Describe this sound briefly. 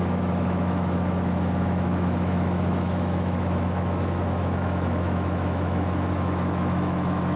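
Stationary Acela Express train humming steadily at a station platform, a loud low drone that holds one pitch throughout.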